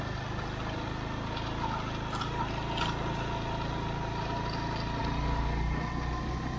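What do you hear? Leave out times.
Motorcycle engine running steadily while riding.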